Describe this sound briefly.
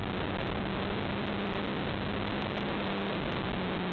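Loud, steady rush of air over a camera riding on a flying RC model glider.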